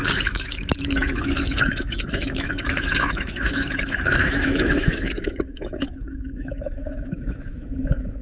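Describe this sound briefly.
Underwater water noise picked up through a diving camera's housing.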